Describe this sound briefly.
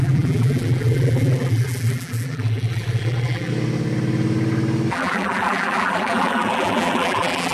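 A large vehicle engine running steadily.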